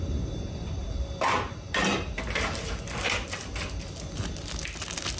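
Handling of makeup items: a few short rustling scrapes about a second in, then a quick run of small clicks and taps near the end.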